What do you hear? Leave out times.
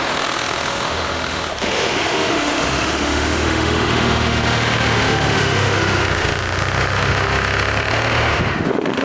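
Four-wheeler (ATV) engine running under load while it pushes deep snow, revving up and easing off a couple of times. Its pitch rises and falls as it strains through the drifts.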